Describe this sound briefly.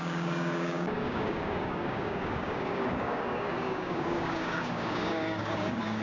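Racing-car engines at speed on a circuit, several cars in turn across edited clips, including a Tatuus F4 single-seater, a Porsche 992 GT3 Cup and a Hyundai Elantra N TCR. The engine notes rise as the cars accelerate through the gears and drop on downshifts, with abrupt cuts between clips.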